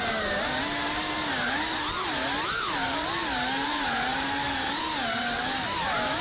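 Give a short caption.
FPV quadcopter's brushless motors and propellers buzzing loudly, heard from the drone itself, the pitch rising and falling constantly with the throttle.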